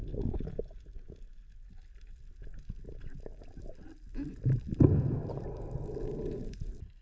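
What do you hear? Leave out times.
Underwater sound picked up by a camera in its housing.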